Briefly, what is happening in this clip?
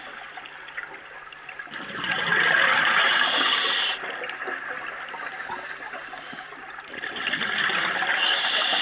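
Scuba diver breathing through a regulator underwater.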